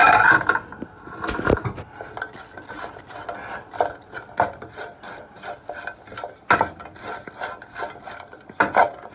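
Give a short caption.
Wooden spatula stirring and scraping diced food around a nonstick frying pan, with repeated knocks and clicks against the pan.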